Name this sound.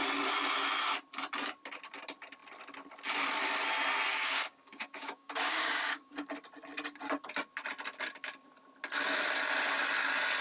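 cordless drill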